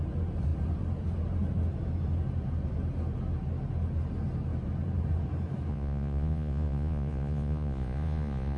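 ČKD KT8D5R.N2P tram running along the track, heard from inside the passenger cabin: a steady low rumble.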